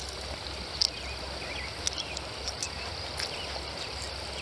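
Riverside outdoor ambience: a steady low rumble with an even hiss over it, and a few faint, short bird chirps scattered throughout.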